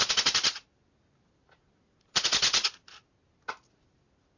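Cordless impact driver undoing bolts on an engine's cylinder head: two short bursts of rapid hammering clacks, one at the start and one about two and a half seconds in, followed by a few single clicks.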